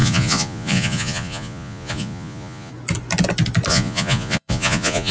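Typing on a computer keyboard: a short run of key clicks, a pause of about two seconds, then a longer run of typing from about two and a half seconds in.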